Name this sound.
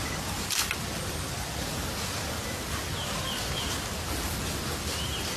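ambient noise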